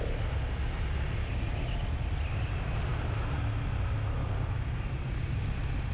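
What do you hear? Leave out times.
Dual-sport motorcycle engine running under way at road speed, with wind rushing over the helmet-camera microphone; the engine note shifts up and down a few times.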